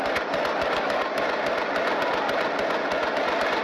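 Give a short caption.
A long, rapid string of gunshots in quick succession, with people's voices underneath.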